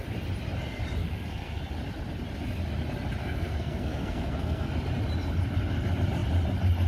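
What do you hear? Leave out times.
Double-stack intermodal well cars of a freight train rolling past close by: a steady, loud rumble of steel wheels on the rails.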